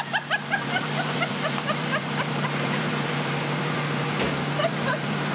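Steady drone of plastic molding machinery in the plant, a constant low hum under an even hiss. Laughter over it in the first second.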